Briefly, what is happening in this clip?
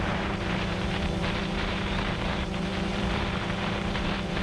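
DJI Phantom 2 quadcopter's electric motors and propellers humming steadily, heard close up from the GoPro mounted on the drone, with wind rushing over the microphone.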